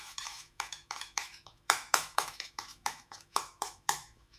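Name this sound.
spoon stirring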